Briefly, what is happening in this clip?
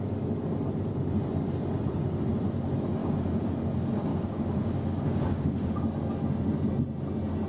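Mercedes-Benz O345 Conecto G articulated bus's OM457hLA six-cylinder turbodiesel idling steadily while the bus stands still.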